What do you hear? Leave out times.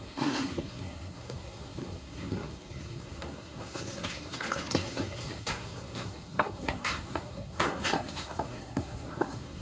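Irregular clicks, knocks and scrapes of a spoon against clay pots as thick chipotle sauce is added to shrimp in a clay cazuela and stirred in.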